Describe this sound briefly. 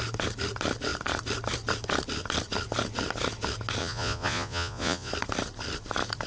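Bow drill at work: a poplar spindle spun by a bow in a pine and willow hearth board, making a fast, rhythmic scraping squeak with each stroke of the bow while the board smokes.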